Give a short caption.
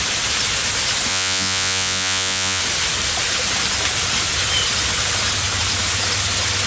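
Steady, even outdoor background hiss with a low rumble that comes and goes, and no distinct events.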